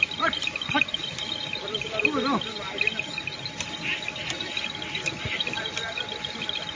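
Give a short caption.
Outdoor rural ambience of small birds chirping continuously, over a faint steady hum.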